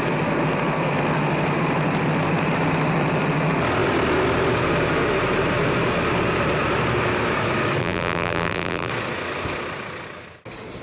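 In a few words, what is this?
tractor engine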